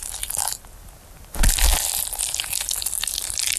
Squish from a pot of overcooked rice and a spoon.
Foley, Slosh, Squish, Wet